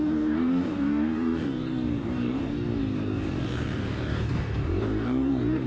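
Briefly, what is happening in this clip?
Several dirt bike engines revving up and down at once, their notes rising and falling over one another without a break.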